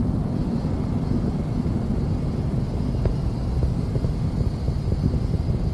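Space Shuttle Discovery's rocket exhaust, with the twin solid rocket boosters and three main engines firing during ascent: a steady low rumble with scattered crackles.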